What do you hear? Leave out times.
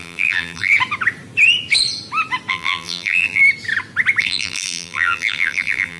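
Small pet parrots chattering.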